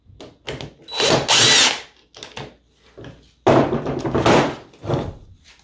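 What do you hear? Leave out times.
Cordless drill-driver backing Phillips screws out of a Bosch starter's solenoid, in three short runs with pauses between them.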